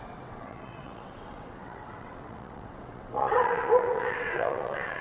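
Outdoor park ambience with small birds chirping, then, about three seconds in, a loud drawn-out call in three parts that lasts about two seconds.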